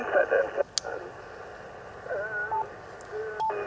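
Yaesu FT-710's speaker playing a faint, noisy 40 m single-sideband voice signal received on the JPC-12 antenna. The narrow, telephone-like audio has a steady bed of band noise. The audio briefly drops out with a click about a second in, and again near the end as the receiver is switched over to the loop-on-ground antenna.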